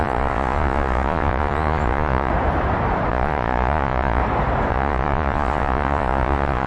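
Steady, even rush of dense city road traffic, the tyre and engine noise of many cars blended together with no single vehicle standing out.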